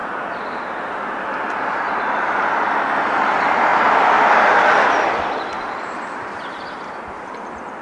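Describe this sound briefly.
A passing vehicle.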